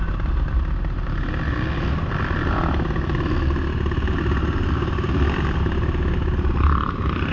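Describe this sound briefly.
Off-road dirt bike engines running on a rough forest trail, heard from the rider's own bike, with clattering over the ground.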